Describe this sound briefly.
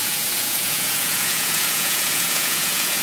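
Broccoli florets frying in oil in a nonstick pan: a steady sizzle.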